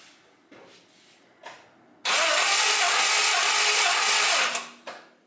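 Four-cylinder car engine cranked by its starter motor with all spark plugs removed, a steady whirring rush lasting about two and a half seconds that stops abruptly. This is the cranking for a compression test on cylinder one, with the gauge building pressure as the engine turns.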